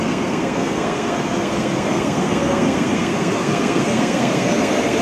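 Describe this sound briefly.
Express passenger train rolling into a station platform: a steady rumble of the coaches and their wheels on the rails.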